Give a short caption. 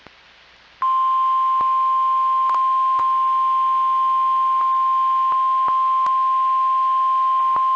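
NOAA Weather Radio emergency alert received on a scanner radio.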